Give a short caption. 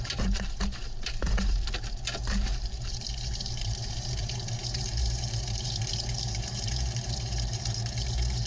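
Front-loading washing machine heard from inside its drum during a wash: water sloshing and a steady low hum as the drum tumbles the laundry.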